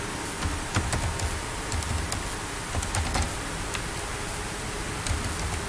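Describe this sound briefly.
Computer keyboard being typed on in short, irregular runs of keystrokes, over a steady low background hum.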